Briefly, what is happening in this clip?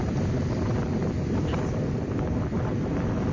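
Wind buffeting the microphone in a steady, loud rumble.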